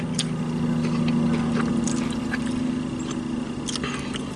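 A steady low engine hum that swells a little in the middle and eases off, with scattered small clicks of chewing and handling food on top.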